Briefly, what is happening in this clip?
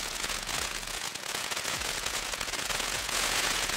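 Several firework ground fountains spraying sparks at once: a loud steady hiss thick with crackling.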